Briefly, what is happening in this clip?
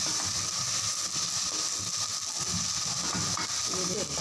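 Chopped onions frying in hot oil in a steel pot, a steady sizzle, while a wooden spoon stirs them around the pot.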